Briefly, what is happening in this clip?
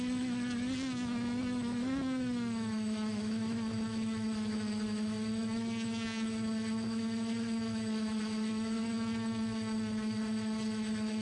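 A small drone's electric motors and propellers whining at a steady pitch.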